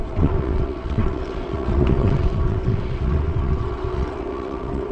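Electric Bike Company Model E e-bike motor whining steadily under pedal assist, its pitch stepping up slightly near the start. Heavy wind buffets the microphone throughout.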